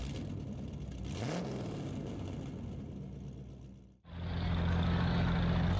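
A loud engine-like intro sound cuts off abruptly just past halfway. Then a Jeep Cherokee XJ tough truck's engine runs steadily at low revs, and about two seconds later revs up, its pitch climbing smoothly as it pulls away.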